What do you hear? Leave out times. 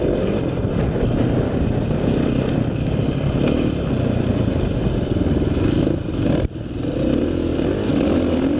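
Dirt bike engine running under throttle while riding, mixed with heavy wind rush on the microphone.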